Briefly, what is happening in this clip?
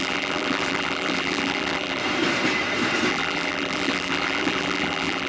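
Container freight train's loaded flat wagons rolling past close by: a steady rumble with frequent clicks of the wheels over the rail joints.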